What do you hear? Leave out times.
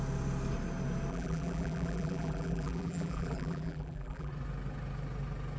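JCB 3DX Eco Xcellence backhoe loader's four-cylinder diesel engine running steadily, heard from inside the cab.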